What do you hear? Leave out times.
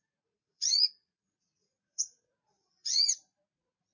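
Male olive-backed sunbird calling: scattered sharp, high chirps.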